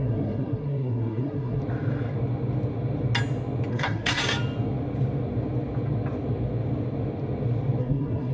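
Steady low mechanical hum with a few sharp clinks of kitchenware about three and a half to four and a half seconds in, the last clink the loudest.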